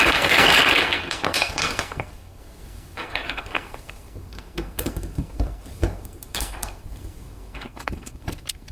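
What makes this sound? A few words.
keyboard switches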